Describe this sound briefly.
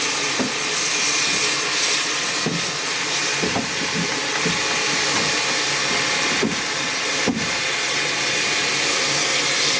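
Wiscasset, Waterville & Farmington No. 9, a two-foot-gauge steam locomotive, hissing steadily and loudly as steam blows off from its safety valve, with a few short knocks through it.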